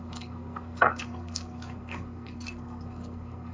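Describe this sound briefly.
Close-up eating sounds of two people eating saucy barbecued chicken by hand: wet chewing and lip smacks in scattered short clicks. A steady low hum runs underneath.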